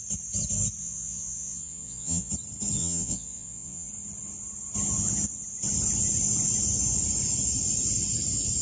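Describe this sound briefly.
A steady, high-pitched chorus of insects in the trees, over a faint low hum.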